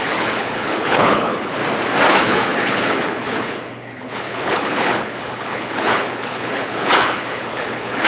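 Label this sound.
clay bags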